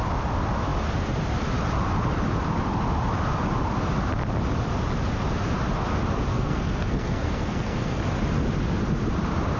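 Steady rushing wind buffeting an action camera's microphone on a fast ski descent, with skis hissing and scraping over packed, tracked snow.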